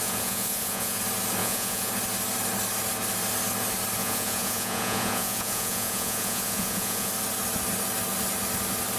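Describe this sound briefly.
Harbor Freight mini touch-up spray gun hissing steadily as it sprays paint onto a steel wheel, over a steady mechanical hum.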